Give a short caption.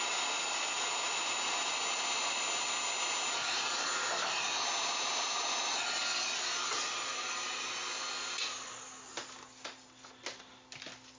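Heat gun blowing hot air steadily onto a smartphone's processor chip to reflow its solder.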